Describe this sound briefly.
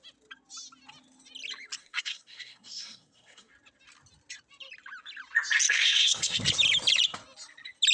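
A flock of budgerigars chattering and warbling in a cage.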